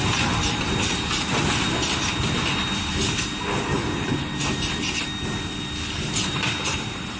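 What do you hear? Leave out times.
Forging-line noise from an induction bar-heating furnace and its presses: a steady high whine over a low hum and hiss, broken by frequent metallic clanks and knocks.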